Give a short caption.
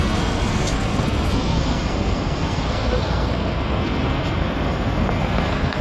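Road traffic on a city street.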